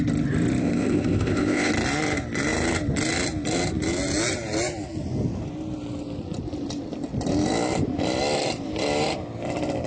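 Quad bike engine running, its revs wavering up and down, with the sound cutting out briefly several times.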